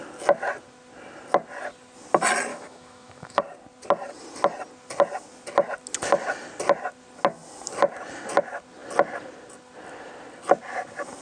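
Chef's knife chopping soft mango flesh on a wooden cutting board: sharp knocks of the blade on the board, spaced unevenly at first, then settling into a steady rhythm of about two a second.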